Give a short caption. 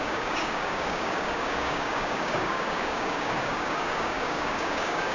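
A steady, even hiss with a few faint clicks.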